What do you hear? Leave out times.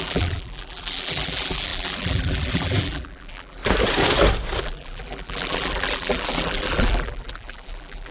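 Plastic bags and cardboard rustling and crinkling as trash is rummaged through and shifted by hand, with a few dull thumps.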